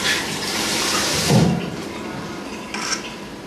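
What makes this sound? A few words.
water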